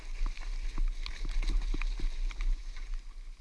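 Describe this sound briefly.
Mountain bike descending a rough forest singletrack at speed: constant rattling and clattering of the bike over the bumpy trail, with many sharp knocks, under a heavy rumble of wind on the microphone.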